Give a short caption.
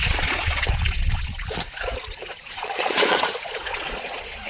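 Shallow floodwater splashing and sloshing as people wade through it, coming in irregular surges.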